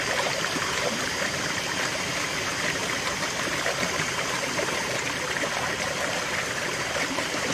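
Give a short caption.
Small rocky stream: water pouring down a short cascade between boulders and splashing into a shallow pool, a steady flowing and trickling sound.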